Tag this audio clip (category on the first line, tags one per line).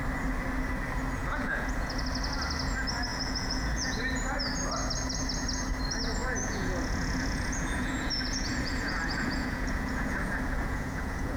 Soundscapes > Nature
weather-data
phenological-recording
nature
field-recording
data-to-sound
alice-holt-forest
sound-installation
modified-soundscape
Dendrophone